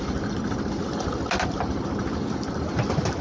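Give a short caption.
Irregular clicks, knocks and rattles of hands working a lobster pot on a small boat's gunwale, over a steady low background. The knocks come thicker and sharper in the later part.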